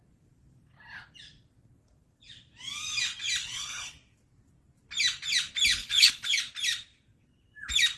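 Indian ringneck parakeet calling: a few soft chattering calls, then two runs of rapid, harsh, evenly repeated squawks, about six a second, with a short pause between them.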